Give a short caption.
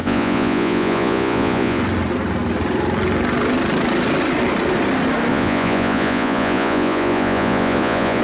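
Motorcycle engine running hard and revving continuously as it circles the wall of death, very loud and unbroken.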